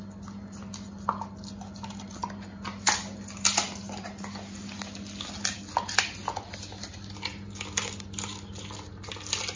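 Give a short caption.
English springer spaniel chewing a raw chicken wing, the bones cracking in irregular sharp crunches. A steady low hum runs underneath.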